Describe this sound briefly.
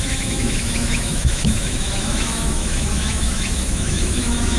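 Insects chirring steadily in the surrounding vegetation.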